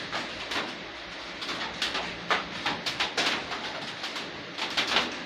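Small irregular clicks, taps and rustles of hands handling small objects, a doll and makeup items, on a tabletop.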